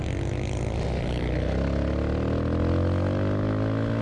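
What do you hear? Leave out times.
Supermoto motorcycle engine at full track pace, its pitch climbing hard under acceleration, stepping through gear changes and falling away when the throttle is closed, several times over.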